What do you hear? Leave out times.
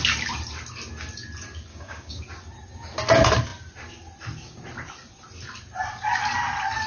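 Raw pork being washed by hand in a stainless steel basin of water.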